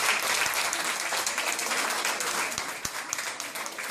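Audience applauding, many hands clapping in a dense, steady patter that eases a little near the end.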